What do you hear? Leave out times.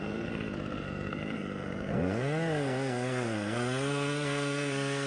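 Small two-stroke chainsaw running steadily.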